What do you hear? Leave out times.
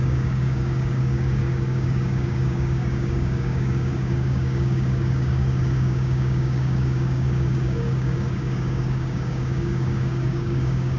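Steady cabin drone of a Boeing 787-10 Dreamliner with its engines at idle, heard from inside the passenger cabin: a constant low hum with a few fixed tones above it.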